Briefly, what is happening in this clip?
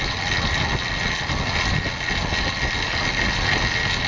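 Steady wind rush and rumble on a bike-mounted camera's microphone as a bicycle rides at about 25 mph on a wooden velodrome track, with tyre noise on the boards and a faint steady high hum over it.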